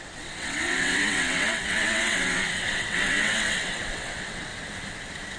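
Kawasaki motocross bike engine revving, its pitch rising and falling from about a half to three and a half seconds in, under a steady rush of wind noise on a helmet-mounted camera.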